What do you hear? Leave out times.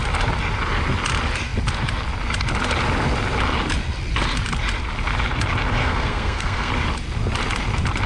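Mountain bike riding down a dirt trail: wind buffeting the camera's microphone over tyres rolling on dirt, with the bike rattling and knocking over bumps.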